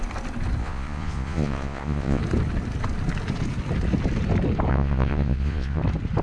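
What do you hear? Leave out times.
Wind buffeting an action camera's microphone on a mountain bike descending a rough dirt trail.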